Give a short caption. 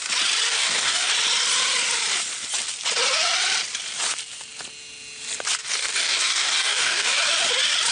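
HobbyKing Basher Nitro Circus 1/8-scale 4WD RC monster truck driving over rock and cobblestone: bursts of motor and drivetrain whine rising and falling with the throttle, with tyres scrabbling on stone, broken by several short pauses.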